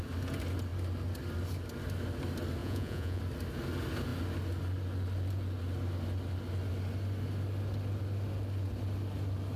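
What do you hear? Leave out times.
Four-wheel-drive vehicle's engine running steadily in low gear on a rough rocky dirt track, a loud low drone heard from inside the cab, with occasional knocks and rattles as it goes over bumps.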